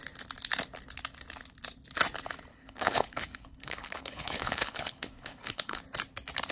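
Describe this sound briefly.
Foil wrapper of a Pokémon trading card booster pack crinkling and tearing as it is ripped open by hand.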